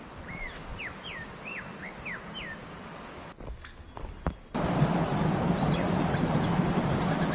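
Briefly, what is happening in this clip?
A bird calls a quick series of about eight sharp, falling whistled notes.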